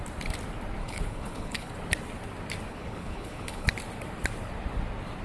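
A cat's claws catching and scratching on rough pine bark: scattered light clicks and crackles, a few every second, over a low rumble.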